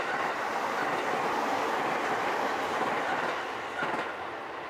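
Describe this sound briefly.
Sotetsu 11000 series electric train passing close at speed: a loud, steady rush of wheel and running noise with wheel clatter on the rails.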